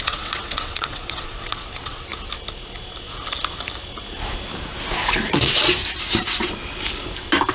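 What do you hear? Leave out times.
Light ticking and handling sounds from an inline ice-fishing reel and rod as the line is worked.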